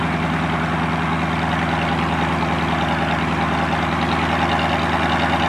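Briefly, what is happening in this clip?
Inside the cabin of a 1993 Chevrolet Corvette (C4), its V8 drones steadily at constant revs over tyre and wind noise as the car cruises.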